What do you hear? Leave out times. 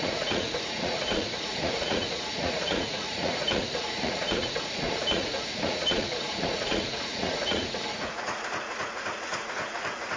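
Steel nail-making machinery running: a fast, steady mechanical clatter over a hiss.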